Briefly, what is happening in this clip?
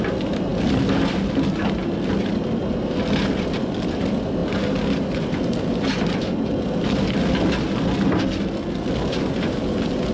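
Kubota SVL75-2 compact track loader running a Skid Pro industrial brush cutter: a steady, loud drone of the engine and spinning cutter, broken by frequent sharp cracks and snaps as brush is shredded.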